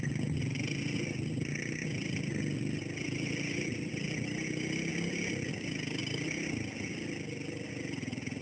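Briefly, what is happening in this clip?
Dirt bike engine running under way on a rough trail, its pitch rising and falling as the throttle is worked, heard from the rider's helmet. Two sharp knocks.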